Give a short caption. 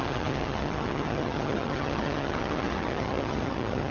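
Sea surf breaking and washing up the beach, with wind buffeting the microphone.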